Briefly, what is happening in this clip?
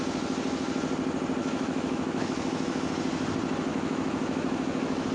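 Machinery on an automatic flour packing line, first with uneven mechanical noise.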